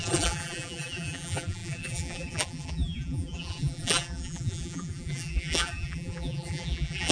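Baitcasting rod and reel cast over and over: five sharp clicks about a second and a half apart, over a steady low hum.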